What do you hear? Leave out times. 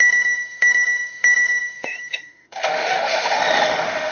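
GT Power multi-function sound unit in a Tamiya King Hauler RC truck playing a simulated truck engine start: two short beeps, a pulsing starter sequence of about eleven beats.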